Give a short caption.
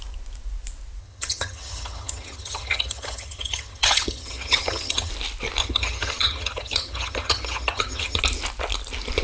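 Close-miked eating sounds: crunching and chewing of chocolate-glazed eclairs, with crisp crackly clicks.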